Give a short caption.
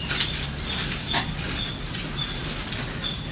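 Room tone between sentences.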